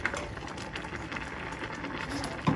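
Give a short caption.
A pot of instant noodles at a rolling boil, a steady bubbling, while a black spoon stirs them and knocks against the stainless steel pot a few times.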